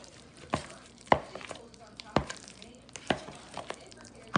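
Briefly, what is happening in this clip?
A fork knocking and scraping against a plastic mixing bowl while stirring a stiff dumpling dough.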